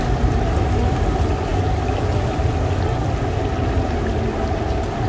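Steady ambient noise of a busy street market: an even hiss over a low rumble, with no distinct voices or sudden sounds.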